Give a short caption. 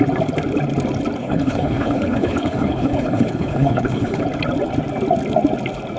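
Underwater recording of a scuba diver's exhaled bubbles, rumbling and crackling against the camera housing.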